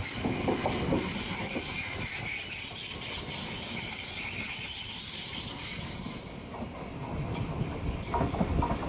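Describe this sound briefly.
NS double-deck electric train pulling into a station platform.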